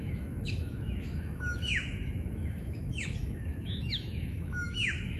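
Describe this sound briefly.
Birds calling.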